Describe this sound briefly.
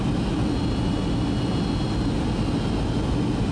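Boeing 757-200 cabin noise on approach: the jet engine and the rush of air past the fuselage make a steady, even drone, heard through the cabin.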